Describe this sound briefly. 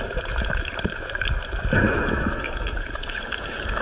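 Water gurgling and sloshing around a camera held just under the surface, a steady muffled rush with a few brief louder surges.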